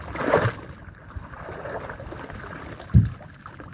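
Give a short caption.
Wet fishing net being hauled up out of the lake into a canoe, with water splashing and dripping off the mesh.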